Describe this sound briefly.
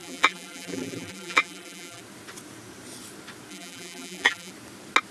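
Typing on a smartphone's touchscreen keyboard: a string of sharp, short key clicks at irregular spacing, some in quick pairs, with pauses between words.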